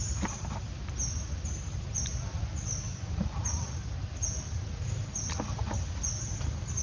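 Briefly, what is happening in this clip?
Outdoor forest ambience.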